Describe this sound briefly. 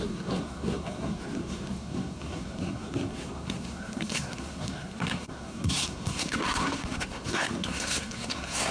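Pen scratching as it traces around a template on stiff fabric-covered cardstock.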